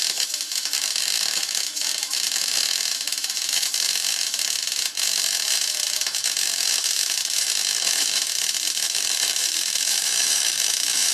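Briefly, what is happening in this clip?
Arc welding on an axle tube.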